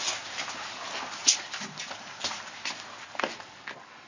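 Soft, irregular light taps and rustling, with a few sharper clicks near the end.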